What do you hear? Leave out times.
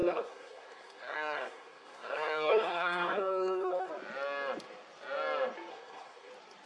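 Red deer stag roaring in the rut.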